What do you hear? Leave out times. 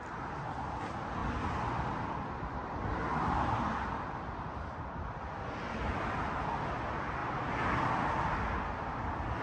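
Road traffic: a steady rush of tyre and engine noise, with cars passing one after another and swelling in turn several times.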